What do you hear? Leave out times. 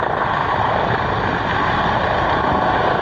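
Eurocopter EC135 twin-engine helicopter flying low and coming in to hover for a landing: steady rotor and turbine noise.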